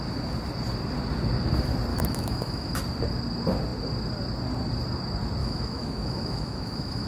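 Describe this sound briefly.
Crickets trilling in one steady, unbroken high note over a low rumble of distant traffic.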